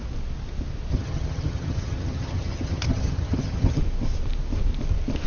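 Paintbrush stroking oil paint onto a primed panel: soft, scratchy, irregular strokes that grow a little louder about halfway through.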